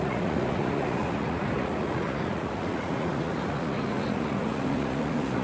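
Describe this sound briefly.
Steady, loud street traffic noise from cars and motorbikes.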